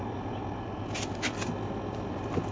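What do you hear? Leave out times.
Scattered small clicks and snips of handwork, about eight spread through the stretch, over a steady low hum.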